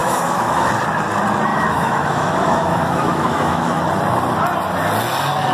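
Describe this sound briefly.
Several stock-car race engines running at once on an oval track, their pitch rising and falling as the cars accelerate and lift around the turns.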